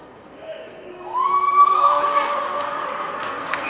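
Spectators' long drawn-out shouts of encouragement during a bench press attempt. Voices rise into high held notes about a second in and keep going, with another higher shout starting near the end.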